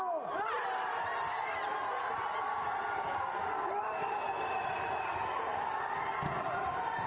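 A crowd of young people cheering, shouting and screaming all at once, with long high yells over the mass of voices, celebrating a result that has just been announced.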